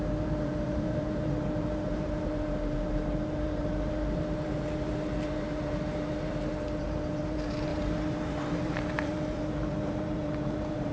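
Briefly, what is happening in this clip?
Interior sound of a Stadler FLIRT electric multiple unit: a steady hum holding two constant pitches over a low rumble.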